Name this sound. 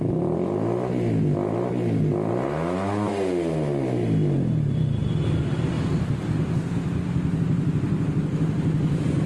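motorcycle exhaust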